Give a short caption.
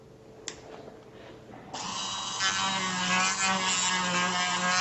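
A few small clicks.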